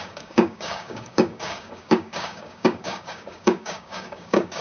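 Raw peeled potato pushed by hand across a plastic V-blade mandoline slicer, cutting thin slices: about seven scraping strokes, a little more than one a second.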